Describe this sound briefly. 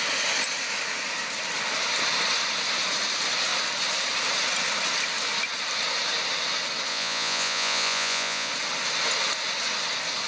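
Doppstadt SM518 Plus trommel screen running under load: a steady, dense mechanical noise of the rotating screen drum and conveyors as topsoil tumbles through.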